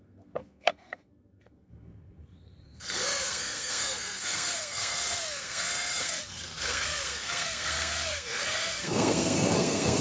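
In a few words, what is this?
cordless drill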